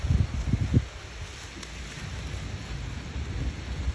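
Low, irregular rumbling thumps on the microphone for about the first second, of the kind wind gusts or handling make, then a steady faint outdoor hiss.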